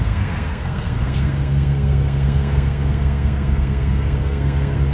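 Car engine and road noise heard from inside the cabin while driving: a steady low hum that steps up slightly about a second in.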